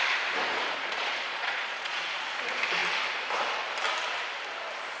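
Crowd noise of basketball spectators in a gym: many voices blended together, swelling and easing off.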